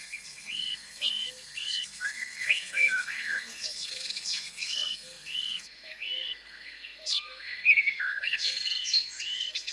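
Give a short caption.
Many small birds chirping and calling at once, a dense chorus of short quick calls.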